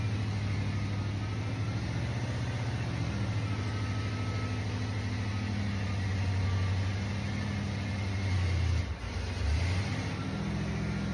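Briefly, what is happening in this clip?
Ford Bronco's engine running at low speed as the truck is driven slowly forward, a steady low engine note.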